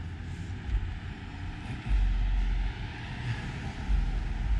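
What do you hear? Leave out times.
Street traffic passing: cars going by on the road.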